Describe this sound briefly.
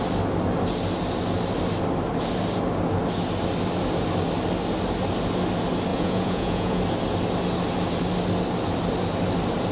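A loud, steady hiss of rushing air over a low hum.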